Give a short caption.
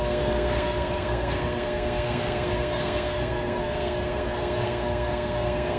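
Room tone: a steady low rumble with a constant hum of several steady tones, and a few faint scattered rustles and clicks.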